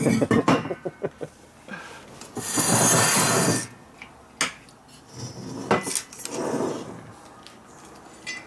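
Heavy metal engine parts, a used aircraft engine cylinder among them, being handled on a steel workbench: a cluster of clinks and knocks at the start, a swish of about a second a few seconds in, then two single sharp clicks.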